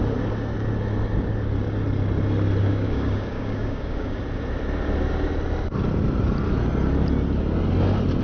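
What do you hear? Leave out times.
Motorcycle engine running under way as the bike rides along, its pitch rising and falling with throttle and gear changes.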